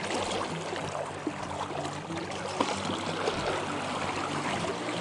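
Flowing river current rushing steadily, with small splashes and trickles in the water close by.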